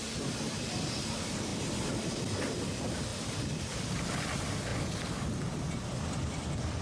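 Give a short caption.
Articulated STAS tram passing close on street track.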